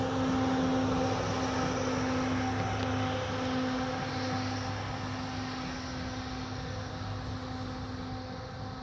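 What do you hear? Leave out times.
Diesel engine of a yellow railway track-maintenance machine running steadily as it rolls past on the rails.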